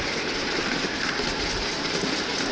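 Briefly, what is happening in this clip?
Miniature ride-on steam train running, heard from on board.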